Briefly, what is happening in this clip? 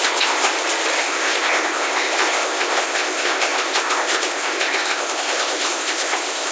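Heavy storm rain pouring down in a steady hiss, mixed with hail that shows as scattered sharp ticks.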